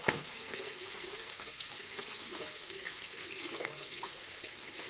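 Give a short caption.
Water tap running into a sink, a steady hiss of water for rinsing after brushing teeth.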